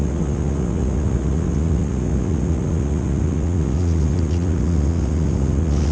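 Steady low mechanical drone, like a distant engine running, with a short burst of crunching, scraping clicks near the end.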